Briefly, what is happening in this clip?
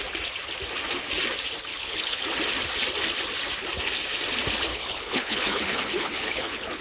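Canal water flowing and trickling steadily over stones.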